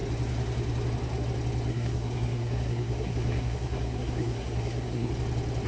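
Diesel train engine idling steadily while stopped at a halt: an even, low hum with no change in pitch.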